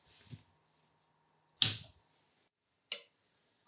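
Two sharp clicks, a louder one a little under two seconds in and a fainter one about a second later, as the primary DC power supply is switched off and the small relay switches the LED load over to the backup battery. A faint steady hum fades out after the first click.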